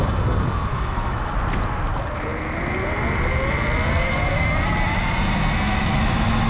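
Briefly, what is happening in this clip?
Whine of a Sur Ron Light Bee electric dirt bike's drive under way.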